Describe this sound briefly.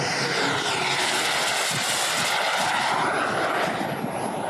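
Twin kerosene turbine engines of a large-scale F/A-18 Hornet model jet in flight: a jet rush with a high turbine whine that shifts in pitch as the jet passes.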